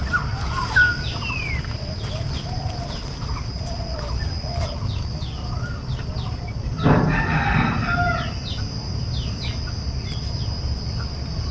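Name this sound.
rooster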